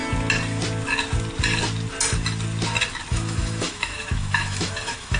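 Minced meat sizzling in oil in a clay pot, with repeated short scraping strokes as a wooden spatula stirs and the spices are added.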